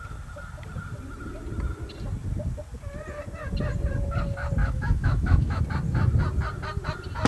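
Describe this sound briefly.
Chickens clucking.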